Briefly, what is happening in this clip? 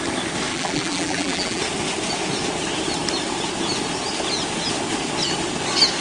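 Sliced onions frying in hot oil in a large iron kadai, a steady sizzle.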